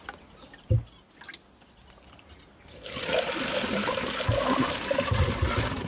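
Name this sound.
pouring water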